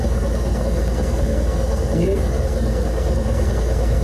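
KitchenAid stand mixer running steadily on a low speed, its beater turning through creamed egg-and-sugar batter as cornstarch is added a little at a time.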